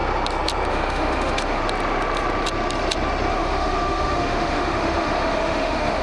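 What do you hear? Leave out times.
Police helicopter running at take-off power as it lifts off and climbs away overhead: a steady, loud mix of turbine whine and rotor noise.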